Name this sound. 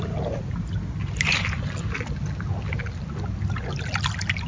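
waves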